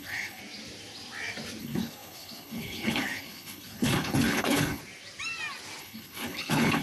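Plastic outdoor-unit fan blade being worked off its motor shaft: a cluster of hard knocks and clunks about three and a half to four and a half seconds in and another loud clunk about six and a half seconds in.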